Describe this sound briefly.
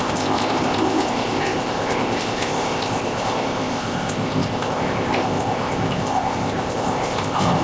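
Jakoten fish cakes sizzling and crackling in hot oil in a chain-conveyor deep fryer, a steady stream of tiny pops, with a faint steady machine hum underneath.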